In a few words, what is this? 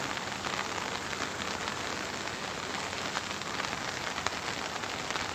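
river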